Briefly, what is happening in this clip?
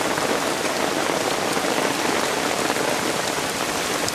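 Heavy rain falling steadily, an even, dense hiss of drops.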